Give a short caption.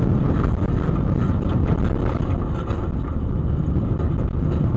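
Off-road race vehicle driving fast over rough desert dirt, heard from inside the cab. The engine runs steadily under load beneath a heavy rumble of tyres and suspension, with scattered sharp knocks and rattles.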